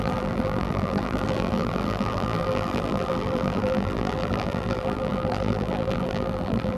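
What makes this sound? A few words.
snowblower tractor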